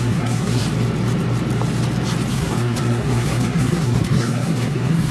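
Dry breadcrumbs rustling and scratching in a bowl as a hand presses and turns a stuffed chicken roll in them to coat it, with faint scattered crackles over a steady low hum.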